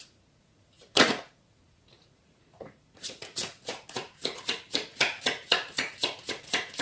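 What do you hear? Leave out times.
A deck of tarot cards being shuffled by hand.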